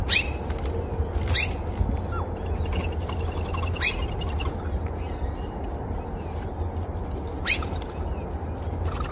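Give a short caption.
Birds calling at a seed feeder.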